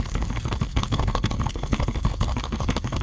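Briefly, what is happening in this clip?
Small electric motor of a homemade miniature concrete mixer, turning a tin-can drum of wet concrete, running steadily with a fast, even rattle.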